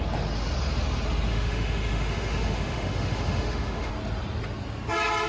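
Motorcycle engine running as the bike rides slowly up and comes to a stop, with a short horn beep near the end.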